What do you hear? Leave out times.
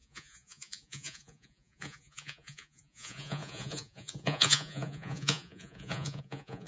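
Origami paper being folded and creased by hand on a wooden table.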